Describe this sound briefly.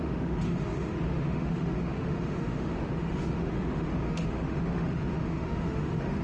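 Steady low mechanical hum heard from inside a trolleybus cabin, with a thin steady high tone and a few faint clicks.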